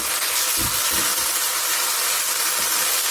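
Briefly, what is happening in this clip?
Noodles, chicken and bok choy sizzling steadily in a hot nonstick pan.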